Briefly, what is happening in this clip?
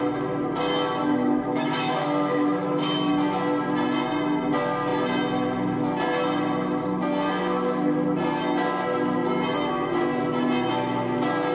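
Four swinging church bells, tuned G, E, D and B, ringing together in full peal, their strokes overlapping without a break. The deep ringing of the two largest bells (D and B) carries under the quicker strokes of the two smaller ones.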